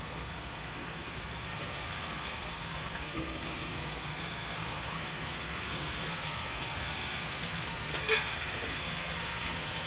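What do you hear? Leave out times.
Masala-coated chicken pieces frying in hot oil on a tawa over a high gas flame, a steady sizzle that grows slightly louder.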